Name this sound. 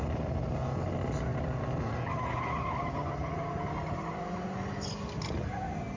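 car engine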